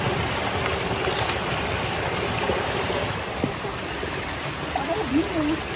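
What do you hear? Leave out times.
Steady rushing of a flowing stream.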